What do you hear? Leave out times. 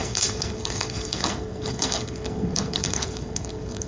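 Thin plastic packaging and bubble wrap crinkling and crackling as hands handle the earphones and unwind their cable. The crackles are sharp and irregular, with a few louder ones.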